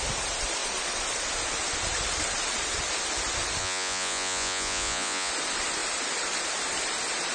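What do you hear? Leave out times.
Small mountain waterfall and stream rushing over rocks: a steady, even rush of water, with irregular low rumbles underneath.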